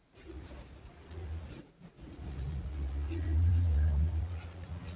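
Light, scattered clicks of circular knitting needles as stitches are knit. A low rumble swells up in the middle and is the loudest sound.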